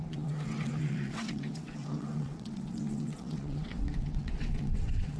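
Baitcasting reel being cranked during a retrieve: a faint steady whir with light scattered ticking, and a few low handling thumps near the end.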